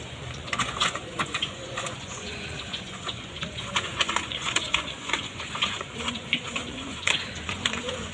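Brown paper food wrap crinkling and rustling as it is folded by hand, with many irregular sharp crackles.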